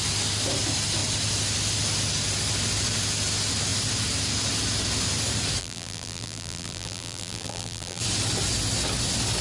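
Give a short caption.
Aluminium pressure cooker on a gas burner hissing steadily as steam escapes from its weight valve, with a steady low burner hum underneath.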